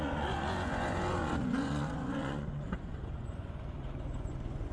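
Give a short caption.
Trophy truck race engines revving hard, the pitch sweeping up and falling back again and again.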